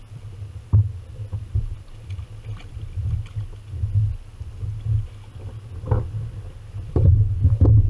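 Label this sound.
kayak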